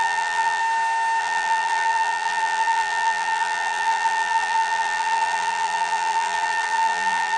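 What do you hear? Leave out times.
Wood lathe motor running with a steady high whine.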